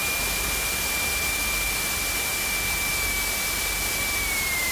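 Piper Pacer cabin noise in the landing flare: a steady hiss of idling engine and rushing air, with a thin high whine that drops slightly in pitch about four seconds in as the plane slows just before touchdown.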